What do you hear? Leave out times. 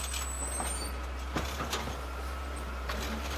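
Heavy machinery at a demolition site: a diesel truck and excavator running with a steady low rumble, scattered knocks and clatter of rubble, and short high hissing squeals a few times.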